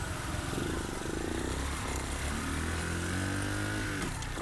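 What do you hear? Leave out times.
Small horizontal single-cylinder engine of a Redcat CT70-clone mini bike being ridden, its revs climbing and dropping back several times.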